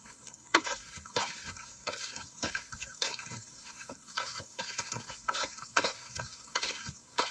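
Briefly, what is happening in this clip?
Hot oil crackling and popping in a wok as fried dough balls are stirred and scooped out with a slotted metal spoon.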